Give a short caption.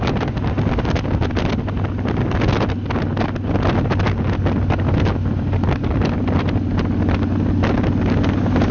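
Motorcycle engine running steadily at cruising speed, heard from the bike under heavy wind buffeting on the microphone.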